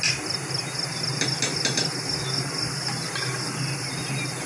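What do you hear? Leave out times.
Wooden spoon knocking and scraping against a stainless steel pot as seasonings are stirred into simmering curry: a few sharp knocks.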